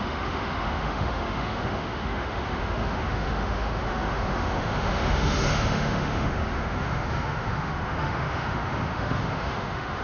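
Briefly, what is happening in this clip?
Jet airliners on landing approach.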